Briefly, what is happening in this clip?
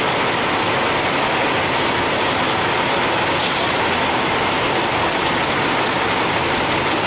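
Diesel semi-truck engines idling steadily.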